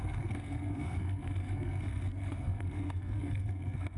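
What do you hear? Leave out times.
Steady, loud low rumble of riding noise picked up by a seat-post-mounted GoPro Hero 2 in its housing on a moving bicycle: road vibration and wind buffeting the microphone.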